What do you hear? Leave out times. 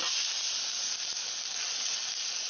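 T-bone steak sizzling on a cast-iron grill pan over a wood fire.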